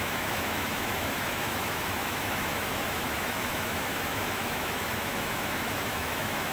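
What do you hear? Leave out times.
Heavy rain falling: a steady, even rushing hiss that holds unchanged throughout, with no separate drips, thunder or other sounds standing out.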